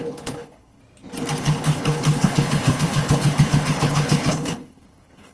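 Domestic electric sewing machine running at a steady speed, stitching a quick, even run for about three and a half seconds, then stopping sharply about a second before the end.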